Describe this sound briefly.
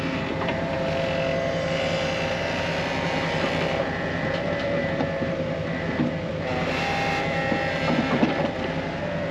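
An engine running steadily.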